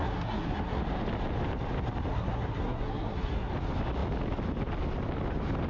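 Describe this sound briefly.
Royal Enfield 450 cc single-cylinder engine running while the motorcycle is ridden, with wind rush on the helmet-mounted microphone.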